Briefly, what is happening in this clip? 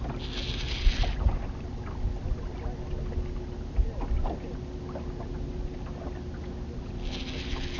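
Fishing boat's motor running steadily, a low rumble with a faint steady hum over it. Three short bursts of hiss come and go, and there are a few light clicks.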